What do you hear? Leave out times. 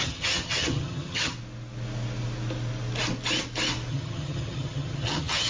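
Cordless drill-driver run in short trigger blips, a dozen or so brief whirs in clusters of two to four, spinning out bolts on an ATV engine's side case.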